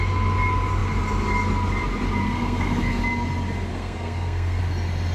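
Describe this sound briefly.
A VIA Rail diesel-hauled passenger train passing close by at speed.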